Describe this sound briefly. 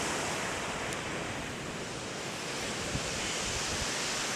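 Sea surf breaking and washing against the rock armour of a harbour breakwater, in repeated swells, with wind noise on the microphone.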